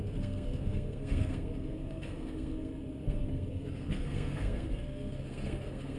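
Volvo EC140BL tracked excavator heard from inside its cab: the diesel engine and hydraulics run steadily under load while the bucket crunches through rotten barn timbers and sheeting, with sharp cracks and knocks about one, three and four seconds in.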